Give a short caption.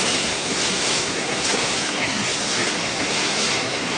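Passenger coaches rolling by on a curve: a steady noise of steel wheels running on the rails, with brief faint wheel squeals now and then.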